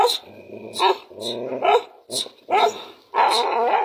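Dogs barking and growling in a hostile standoff: a run of short sharp barks, a low growl about a second in, and a longer snarl near the end.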